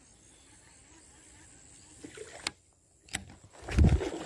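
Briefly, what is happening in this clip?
Baitcasting reel during a cast.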